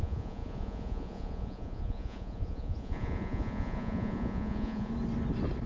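Skid steer engine running steadily close by; about three seconds in, a higher steady whine joins the engine sound.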